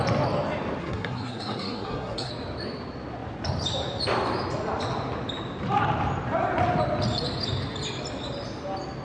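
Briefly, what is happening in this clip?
Basketball dribbled and bouncing on a hardwood gym floor, a run of sharp thuds at irregular intervals, with players' voices calling out, echoing in a large gym.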